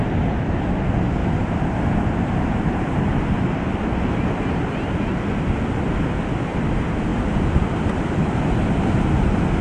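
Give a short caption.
Atlantic surf breaking on a sandy beach at spring high tide.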